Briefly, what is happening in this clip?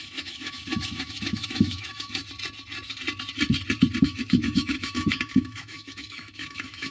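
Pumice stone scrubbing the inside of a porcelain toilet bowl in rapid back-and-forth gritty strokes.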